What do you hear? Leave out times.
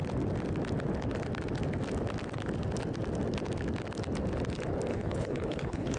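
Steady rush of wind buffeting the microphone on a moving 2007 Triumph Sprint ST 1050, its three-cylinder engine running underneath at a steady cruising speed, with tyres on a wet road.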